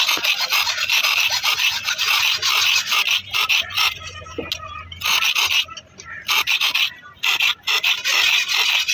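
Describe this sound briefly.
A hand file rasping back and forth across the edge of a steel sickle blade, sharpening its serrated teeth, in quick repeated strokes with a few brief pauses.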